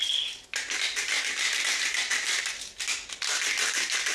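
Disposable black-pepper grinder twisted by hand, grinding peppercorns with a rapid dry crackle of fine clicks. It starts about half a second in and comes in two runs, with a short pause about two and a half seconds in.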